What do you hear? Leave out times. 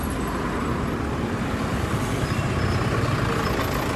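Steady background noise of road traffic, with no distinct events.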